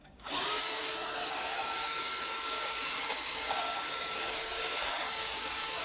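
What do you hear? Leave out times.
FunHom cordless stick vacuum cleaner running, its motor giving a steady high whine with a hiss of rushing air.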